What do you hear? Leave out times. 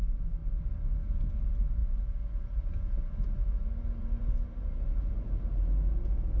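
A car driving through city streets: a steady low rumble of engine and road noise, with a few faint clicks along the way.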